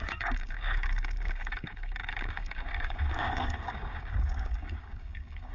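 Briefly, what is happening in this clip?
Underwater recording.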